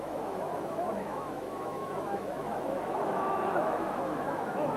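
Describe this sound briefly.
Football stadium crowd noise.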